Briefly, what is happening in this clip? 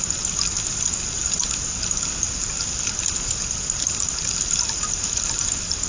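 Rainstick with its beads trickling down inside the tube, a faint, steady patter of many tiny clicks like light rain that keeps going without a break.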